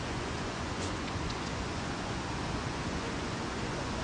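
Fast mountain river rushing over boulders: a steady, even wash of white-water noise.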